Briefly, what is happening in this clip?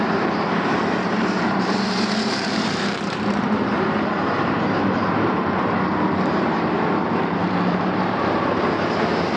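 A pack of Bomber-class stock cars racing on a short oval, many engines running together in a loud, continuous din as the field circles the track.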